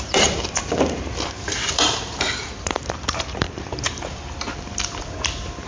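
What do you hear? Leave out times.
Two people eating grilled pork sekuwa: chewing and mouth sounds, with scattered, irregular clicks and scrapes of forks against plates.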